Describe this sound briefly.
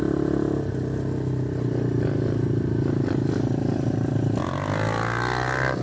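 TaoTao DB17 125cc single-cylinder four-stroke pit bike engine running steadily at riding speed.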